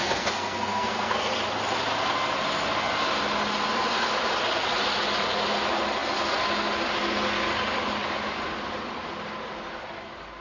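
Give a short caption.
Diesel locomotive passing.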